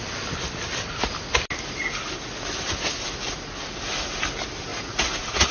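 Hands rustling and patting strips of grass turf down onto loose soil, a scatter of soft crackles and taps, the sharpest near the end.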